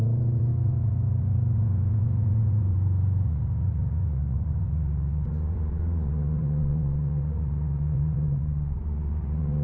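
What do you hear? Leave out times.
Straight-piped Toyota GR86's 2.4-litre flat-four exhaust heard from inside the cabin while driving. The engine note climbs in pitch under acceleration a few times.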